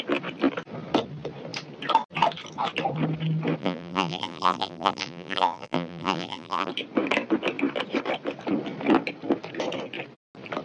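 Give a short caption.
Close-miked chewing and biting of a saucy chickpea and jackfruit curry with rice: irregular mouth clicks and squelchy chewing.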